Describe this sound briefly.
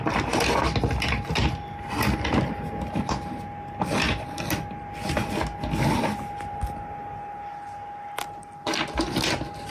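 Toy subway cars being handled, knocked together and set down on a desk.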